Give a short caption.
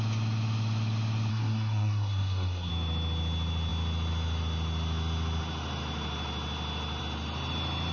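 Diesel engine of an articulated underground mining machine running as the machine drives.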